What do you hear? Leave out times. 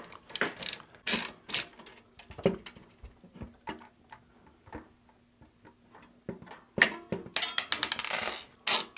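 A stubby screwdriver backing out the screws that hold the fan brackets inside a Synology DS920+ NAS: bursts of rapid clicking, with scattered sharper metal clicks and knocks as the brackets and chassis are handled.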